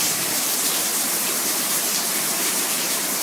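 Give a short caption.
Rain falling steadily, a continuous even hiss flecked with the small ticks of individual drops.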